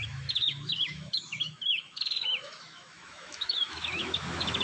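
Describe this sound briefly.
Prinias singing in bouts of quick, sharp, repeated chirping notes, with short pauses between bouts. A low rumble runs underneath.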